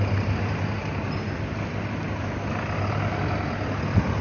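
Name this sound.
bus engine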